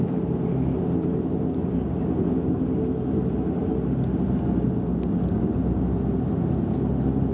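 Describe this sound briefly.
Cabin noise inside a Bombardier Dash 8-Q400 taxiing: the drone of its Pratt & Whitney PW150A turboprop engines and propellers, a steady hum made of several low tones.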